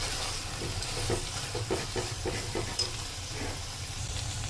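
Vegetables, soya chunks and mint frying in oil in an aluminium pressure cooker, a steady sizzle, while a metal spoon stirs them and clicks and scrapes against the pot's sides, mostly in the first three seconds.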